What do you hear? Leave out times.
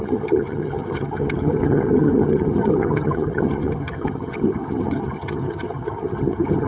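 Underwater recording of scuba regulator exhaust.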